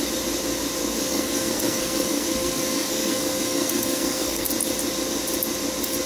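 Steady machinery hum with a constant mid-pitched tone from the running geothermal heat pump and loop equipment, with faint light ticks from handling a brass auto air bleeder fitting.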